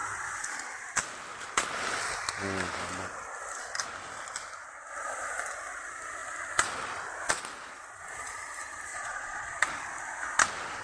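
Bamboo leaves and stems rustling and brushing as someone pushes through a dense thicket, with several sharp cracks or taps scattered through it.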